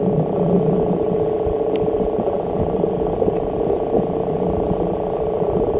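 Steady, muffled underwater rumble with a faint crackle, the sound of water heard by a camera held under the surface, with a sharp click near the end.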